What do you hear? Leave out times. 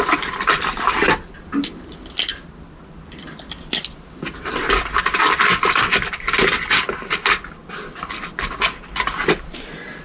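9mm cartridges being pressed one at a time into a Glock pistol magazine: irregular sharp clicks and scraping of brass against metal.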